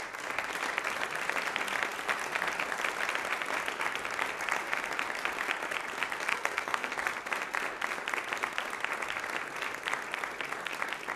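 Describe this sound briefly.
Audience applause, many hands clapping.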